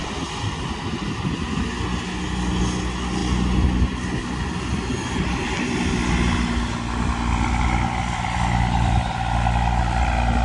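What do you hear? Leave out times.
1991 BMY M925A2 6x6 military truck's turbocharged six-cylinder diesel engine running under load, with the revs rising and falling.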